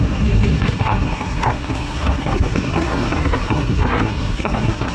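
Mountain bike descending a dirt trail: tyres rumbling over dirt and roots, with frequent rattles and knocks from the bike, and wind buffeting the microphone.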